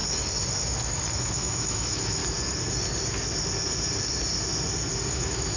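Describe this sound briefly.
Night insects trilling continuously in a steady, high, fast-pulsing chorus, with a low rumble underneath.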